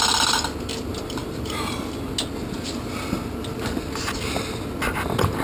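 Chain hoist and lifting chains on a shop crane rattling fast for about half a second as a hanging boat engine is handled, then scattered light clicks of chain and metal, and one sharp knock about five seconds in.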